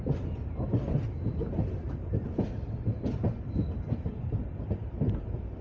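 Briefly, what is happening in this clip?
Cholan Superfast Express passenger train running on the rails.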